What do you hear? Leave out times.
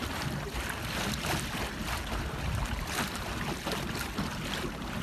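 Water rushing and splashing along the hull of an Old Town Predator pedal kayak being pedalled fast.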